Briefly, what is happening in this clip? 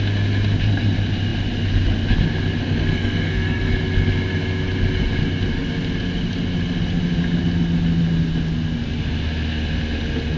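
Spec Racer Ford Gen3's four-cylinder engine running steadily at moderate revs, with an even, unchanging note.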